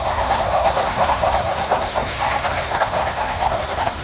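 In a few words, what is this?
pen on paper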